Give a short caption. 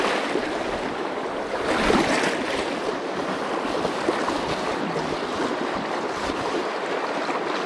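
Fast-flowing river current rushing steadily around the wading angler.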